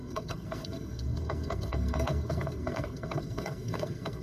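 Self-tapping screws being unscrewed from an air fryer's fan housing: an uneven run of small sharp metallic clicks and taps.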